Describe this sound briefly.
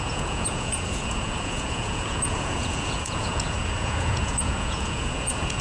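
Outdoor street ambience: a steady low rumble of distant traffic, with a few faint, very high chirps from small birds scattered through.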